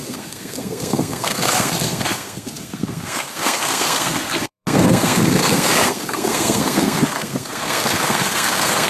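Wind buffeting the microphone and skis scraping and hissing over packed snow while skiing downhill, with the sound cutting out for an instant about four and a half seconds in.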